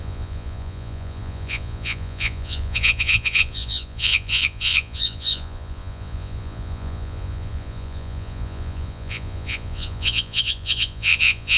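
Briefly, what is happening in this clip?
Great reed warbler singing.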